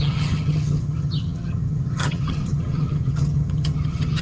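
Steady low drone of a running engine, with a few light metallic clicks as bolts are run in by hand.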